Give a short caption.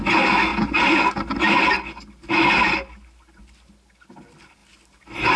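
Jib being rolled in on a sailboat's roller furler.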